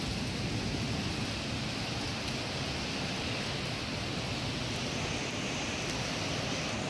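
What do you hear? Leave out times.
Vehicles driving through a flooded street, their tyres ploughing through standing water and throwing up spray, over a steady rushing hiss of rain and water.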